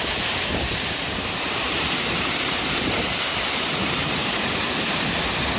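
Chitrakote Falls crashing into its plunge pool: a loud, steady rush of falling water, with wind buffeting the microphone in low, uneven gusts.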